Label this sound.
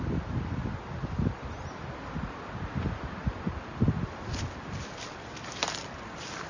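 wind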